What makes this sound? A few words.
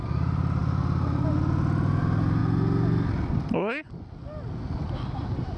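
motorcycle engine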